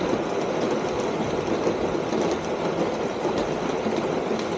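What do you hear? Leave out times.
Steady rain falling on a corrugated metal roof: an even hiss of drops with occasional sharper ticks.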